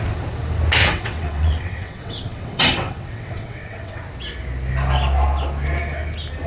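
Two sharp knocks, about two seconds apart, over a faint low rumble.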